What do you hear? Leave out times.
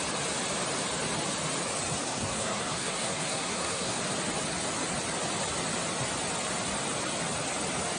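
A small waterfall cascading over rock ledges: a steady, even rush of falling water.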